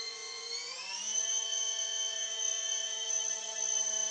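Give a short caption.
Small 3–6 V DC water pump motor of a homemade model jet boat, run in reverse to blow out debris jamming the pump, giving a steady electric whine.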